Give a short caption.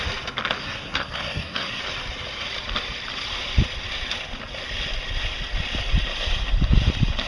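Push reel lawn mower towed behind a recumbent trike, its spinning reel whirring and clicking as it cuts the grass.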